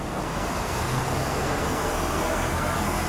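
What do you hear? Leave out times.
Road traffic noise.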